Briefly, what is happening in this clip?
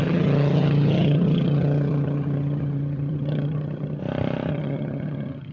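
A motor vehicle engine passing by.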